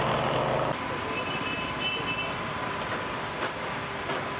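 A steady engine hum with an even pitch, like a motor idling, cuts off abruptly about half a second in. Quieter street ambience follows, with a faint steady tone and a few light clicks.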